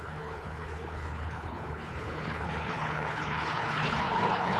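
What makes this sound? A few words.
aircraft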